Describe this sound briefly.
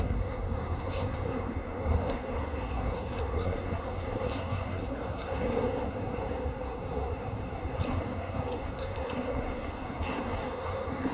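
Honeybee swarm buzzing steadily, the massed wingbeats of a swarm that has just settled in a cluster on a branch.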